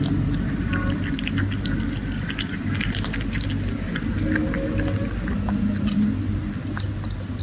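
A kitten chewing and biting raw minced meat from a ceramic bowl: a run of quick small clicks, busiest about two and a half seconds in, over a low steady hum.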